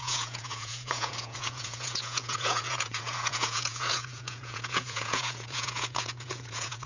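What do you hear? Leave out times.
A sheet of paper rustling and crackling in the hands as it is rolled and folded into a small cone, with many short, sharp crackles; a steady low hum runs underneath.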